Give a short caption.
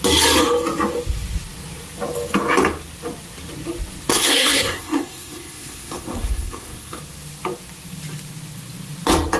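Slotted steel spoon scraping and scooping fried cauliflower florets out of a kadhai of hot oil and tipping them onto a steel plate: a series of metal scrapes and clatters over a steady faint sizzle of the oil.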